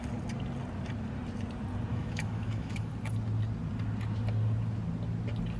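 Low steady hum of a car idling, heard from inside the cabin. Over it come a few faint crunchy clicks of someone chewing a bite of fried chicken with her mouth closed.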